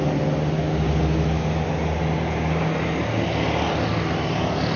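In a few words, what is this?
vehicle engine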